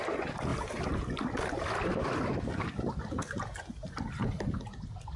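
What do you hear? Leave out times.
Seawater splashing and sloshing against the hull and bamboo outriggers of a small outrigger fishing boat, with scattered knocks.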